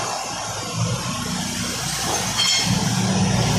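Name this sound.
vehicle engine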